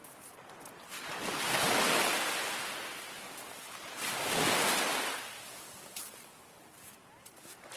Tregastel, Bretagne, France - walking on the beach [grève blanche]
Trégastel, Grève blanche, un soir.Marche sur la plage auprès des
vagues.quelques voix et mouettes au loin.Pieds dans le sable.
Trégastel Grève blanche Beach.Walking on the beach, waves
footsteps on sand.Somes voices and seagulls.
5 August, ~15:00